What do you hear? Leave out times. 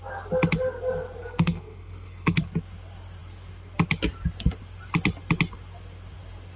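Scattered sharp clicks of a computer mouse and keyboard, about a dozen, many in quick pairs, over a low steady hum.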